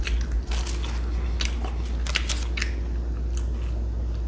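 A person chewing crisp home-cut french fries close to the microphone: scattered crunches and wet chewing clicks, with a sharper crunch near the end, over a steady low hum.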